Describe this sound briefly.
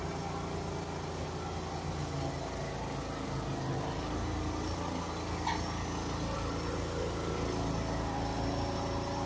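Straw bedding machine (pailleuse) running steadily as it spreads straw, its engine and mechanism going without a break.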